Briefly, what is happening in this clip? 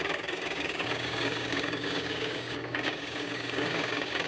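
Small electric wood lathe running while a hand-held turning tool cuts the spinning wooden mallet handle, giving a steady motor hum under a rough scraping of wood, with short breaks as the tool comes off.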